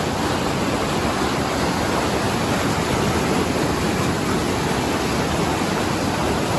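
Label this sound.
stream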